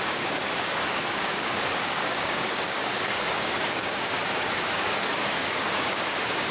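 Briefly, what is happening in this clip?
Heavy rain pouring onto dense rainforest foliage of bamboo and banana leaves, a steady, dense hiss.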